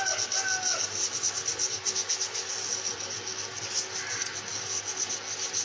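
A brush scrubbing a wet gas-stove burner cap in quick back-and-forth strokes, a steady rasping rub. The grime has been loosened by an overnight vinegar soak and is being scrubbed off.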